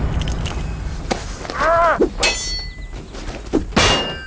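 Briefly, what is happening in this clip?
Steel swords clashing against each other and against round metal shields: several sharp clangs, each ringing on briefly.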